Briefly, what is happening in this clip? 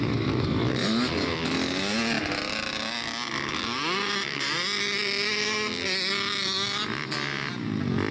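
Several pit bike engines racing on a dirt track, overlapping as they rev up and down repeatedly through the corners and over the jumps.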